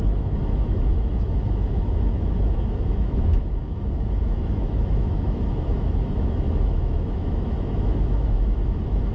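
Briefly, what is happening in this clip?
Steady road and engine noise inside a moving car's cabin: an even low rumble with no sharp sounds.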